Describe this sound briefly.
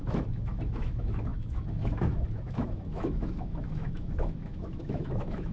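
Small Mercury tiller outboard running as an aluminum jon boat moves across the lake, a steady low rumble with wind on the microphone and frequent knocks of water slapping the hull.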